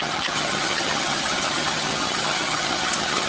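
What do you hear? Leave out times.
Steady kitchen background noise with a few light metal clicks as a mesh skimmer taps against a large aluminium stockpot of simmering curry.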